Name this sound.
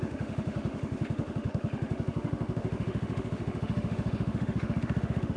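vehicle engine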